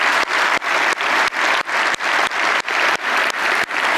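Large congregation applauding.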